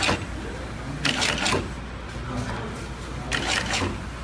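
Galaxy side wall stitcher, a shoe-sewing machine, running in three short bursts of rapid stitches over a steady low motor hum.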